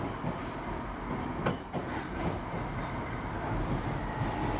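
Osaka Metro 31 series subway train with a Hitachi SiC VVVF inverter, running under way and heard from on board: a steady rumble and hiss of wheels on rail, with one sharp knock a little under one and a half seconds in, as of a wheel over a rail joint.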